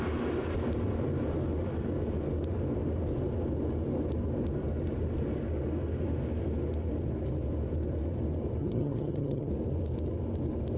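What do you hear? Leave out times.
Wind buffeting an action camera's microphone, mixed with road and tyre noise from a bicycle rolling at about 20 to 25 km/h: a steady low rumble.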